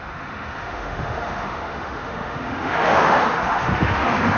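A car passing close by on the road: tyre and road noise that swells to its loudest about three seconds in, then begins to fade.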